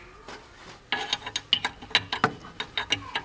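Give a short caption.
Crows cawing a few times.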